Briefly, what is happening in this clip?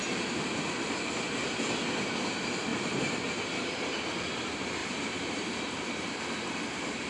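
Freight train of tank cars rolling past at close range, steel wheels clicking over the rail joints over a continuous rolling noise.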